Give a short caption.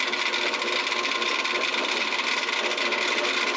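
Drill press running with a steady whine, its bit drilling a screw hole into an intake plenum.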